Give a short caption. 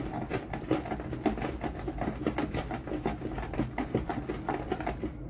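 Spatula stirring a runny batter of flour, water and oil in a plastic mixing bowl.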